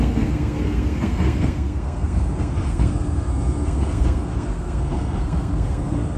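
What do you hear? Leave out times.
Hakone Tozan Railway electric train running, heard from inside the carriage: a steady low rumble of wheels on the track.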